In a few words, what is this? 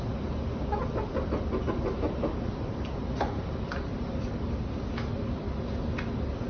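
chicken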